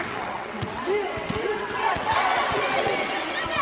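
A group of children shouting and squealing over one another in a large hall, with scattered thuds; a few high-pitched squeals near the end.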